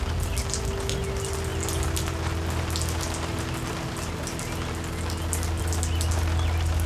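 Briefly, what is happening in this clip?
Steady rain, many drops pattering, over low sustained droning tones.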